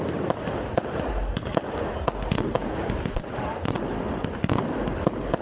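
Fireworks bursting overhead: a dense, irregular run of sharp pops and crackles over a continuous rumble.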